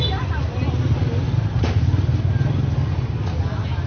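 Busy street-market ambience: a steady rumble of motorbike engines with people talking in the background, and a single sharp click about two seconds in.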